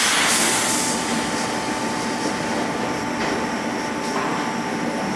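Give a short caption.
Sanyo 3050-series electric train creeping into a terminal platform with a steady electrical hum.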